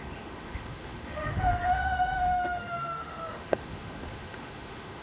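A rooster crowing once: one long call of about two seconds that rises briefly at the start, then holds and slowly falls in pitch.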